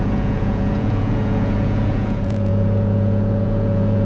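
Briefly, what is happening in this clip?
SAME Titan 190 tractor's air-cooled V8 diesel running steadily under load while it pulls a plough through the soil.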